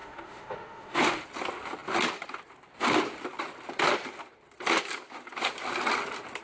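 A boot stomping on a broken flat-screen TV about five times, roughly once a second, the plastic casing and screen layers cracking and crunching under each blow.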